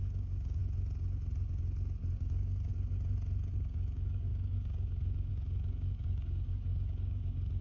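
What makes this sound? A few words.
rally car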